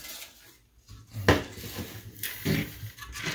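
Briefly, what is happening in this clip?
Screwdriver clicking and scraping on the screws of a DVR's sheet-metal case, with irregular metal clicks, knocks and scrapes as the screws are backed out and the top cover is worked loose.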